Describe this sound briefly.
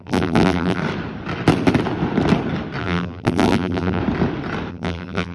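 Fireworks display: dense, rapid crackling and popping mixed with volleys of bangs.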